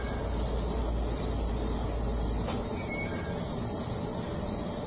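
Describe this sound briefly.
Outdoor ambience of insects trilling steadily.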